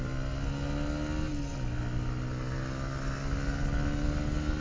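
Sport motorcycle engine accelerating hard, its pitch climbing steadily, dropping briefly at a gear change about one and a half seconds in, then climbing again. Steady wind noise runs underneath.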